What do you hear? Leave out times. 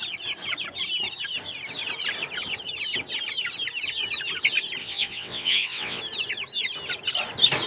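A flock of month-old chicks peeping and cheeping continuously in many short high calls.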